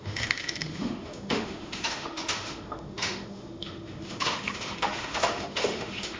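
Milk pouring from a plastic jug into a measuring cup, a splashing trickle broken by short clicks and knocks, over a faint steady hum.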